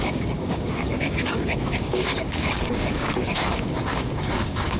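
Pembroke Welsh Corgi puppy panting close to the microphone, with irregular short rustles and bumps as it noses around.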